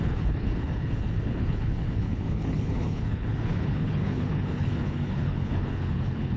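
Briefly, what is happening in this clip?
Ducati Panigale V4S's 1103 cc V4 engine running hard at motorway speed, heard from the rider's seat under wind rush.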